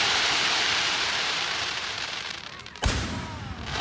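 Aerial firework shells bursting: a hissing spray of sound that slowly fades, then one sharp, loud bang about three seconds in with a low echo trailing after it.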